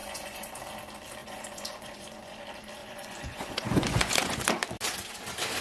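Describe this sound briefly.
Grocery packaging being handled: plastic bags and wrappers rustling and crinkling, with clicks and knocks as items are picked up and set down.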